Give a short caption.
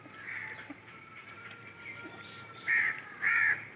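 A crow cawing again and again: about a dozen short, harsh caws at irregular gaps.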